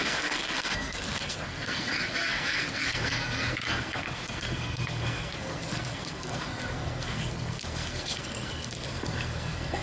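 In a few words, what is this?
duck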